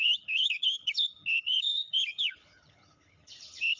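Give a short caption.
Oriental magpie-robin singing loudly in repeated short bursts of quick, rising and falling whistled notes, with short pauses between, broken a few times by harsh, scratchy passages.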